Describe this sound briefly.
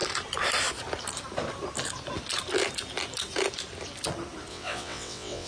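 Close-up eating sounds: chewing with many small wet clicks.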